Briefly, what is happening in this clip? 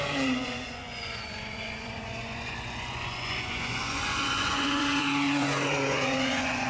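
Electric motor and propeller of a radio-controlled Fokker Eindecker scale model running in flight, a steady pitched hum.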